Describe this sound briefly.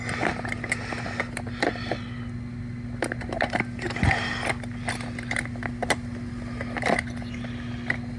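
Plastic Bic-style disposable lighters clicking and clattering against one another as a hand shifts them around in a packed plastic bin, with short shuffling rustles between the knocks. A steady low hum runs underneath.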